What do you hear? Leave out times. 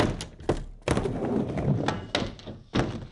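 Skateboards riding a wooden mini ramp: urethane wheels rolling across the plywood transitions, broken by many sharp clacks and knocks as boards and trucks strike the coping and the ramp.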